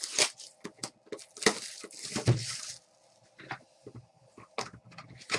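Plastic shrink wrap and cardboard of a sealed trading-card box being torn open and handled: sharp crinkling and crackling, densest about one and a half seconds in, then scattered clicks.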